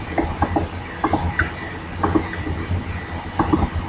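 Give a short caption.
Computer mouse clicking.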